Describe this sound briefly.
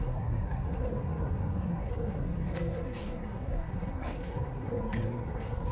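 Passenger train carriage in motion, heard from inside: a steady low rumble of wheels on rails with scattered sharp clicks and knocks, and a faint steady hum running over it.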